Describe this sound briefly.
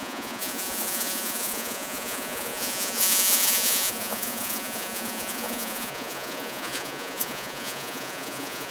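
Pot of tonkotsu pork-bone broth boiling hard over a steady low hum.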